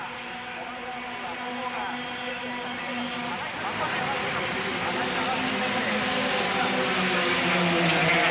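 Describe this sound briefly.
A group of 125cc two-stroke single-cylinder Grand Prix race motorcycles (Honda RS125R and Yamaha TZ125) running at high revs, their high-pitched engine notes rising and falling together as they accelerate and shift gears.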